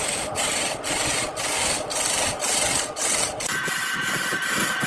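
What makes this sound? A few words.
wood lathe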